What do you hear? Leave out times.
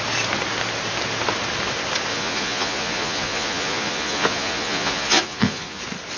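Compound bow shot at a whitetail doe.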